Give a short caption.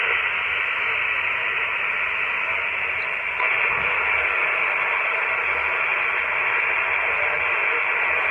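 Icom IC-718 HF transceiver's speaker giving a steady hiss of band static, cut off sharply above and below like a voice channel, with no station coming through. The radio is staying on without cutting out.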